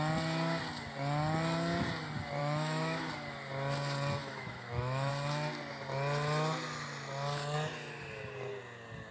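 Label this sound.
brush cutter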